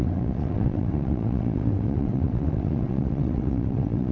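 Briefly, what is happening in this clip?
Cabin noise of an Airbus A350-900 during its takeoff roll and liftoff: the steady rumble of its Rolls-Royce Trent XWB engines at reduced takeoff thrust, heard from inside the cabin.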